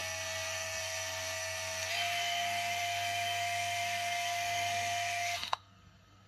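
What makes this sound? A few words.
hair clipper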